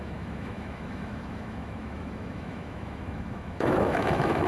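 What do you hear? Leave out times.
Steady outdoor background noise with a faint low hum.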